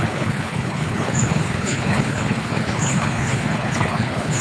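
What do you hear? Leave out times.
Open-air riverside ambience.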